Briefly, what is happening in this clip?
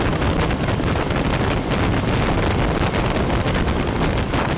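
Heavy wind buffeting on the microphone of a Honda CB400 motorcycle at steady highway cruising speed, mixed with the bike's engine running evenly. The noise is loud and unbroken.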